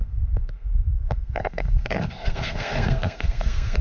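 Handling noise: a few scattered clicks, then from about one and a half seconds in, a steady run of rustling and scraping as clothing and the camera are shifted and the camera is turned around.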